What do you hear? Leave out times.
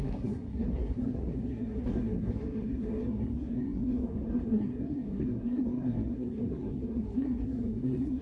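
Cabin noise of a KTX high-speed train under way: a steady rumble with a constant low hum running through it.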